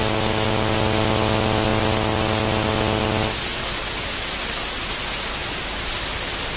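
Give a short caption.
Electrical hum with many evenly spaced overtones over a steady hiss from the recording's sound system.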